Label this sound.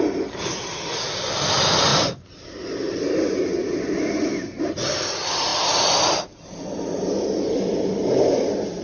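snake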